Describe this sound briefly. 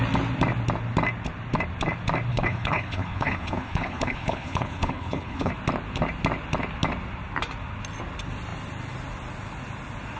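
Stone pestle pounding red chilies and garlic in a granite mortar.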